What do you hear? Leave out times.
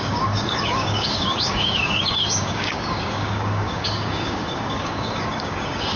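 Wild birds singing: a long, rapid trill of high notes.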